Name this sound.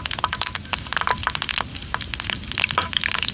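frying oil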